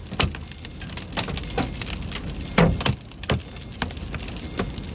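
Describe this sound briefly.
Heavy drops striking a moving car's windshield and roof: many sharp, irregular taps and thunks over the steady rumble of the car on a wet road.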